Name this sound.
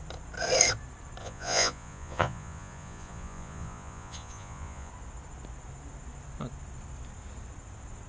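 file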